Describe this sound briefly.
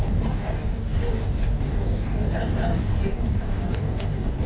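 Steady low rumble on a ferry's open deck, from wind on the microphone and the ship's engines, with faint voices of other passengers.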